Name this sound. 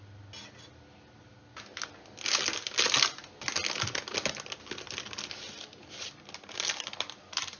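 plastic packaging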